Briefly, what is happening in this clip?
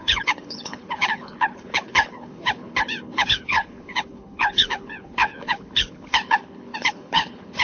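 A flock of Eurasian coots calling, played as a recorded bird-trapping lure.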